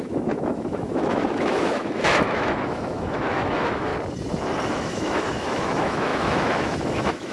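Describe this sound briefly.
Land Rover Defender 90's 300Tdi diesel engine running at low revs as the truck crawls over a tilted, rocky rut, mixed with wind buffeting the microphone.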